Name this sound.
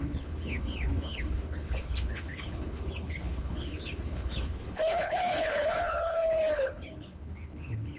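chicken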